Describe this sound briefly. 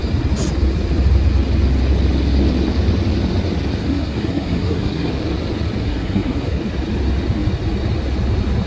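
Truck engine and road noise inside the cab while driving, a steady low rumble, with a few sharp clicks or rattles scattered through.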